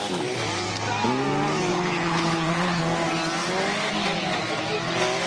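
Several stock car engines racing at high revs on a dirt track, their overlapping notes rising and falling as the drivers accelerate and lift through the bend.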